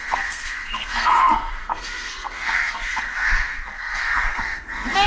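Crows cawing repeatedly, with one loud, long caw about five seconds in.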